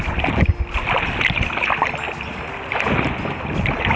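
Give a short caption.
Seawater splashing and sloshing around a camera held at the surface as a swimmer swims on his back, with many short splashes and some wind buffeting on the microphone.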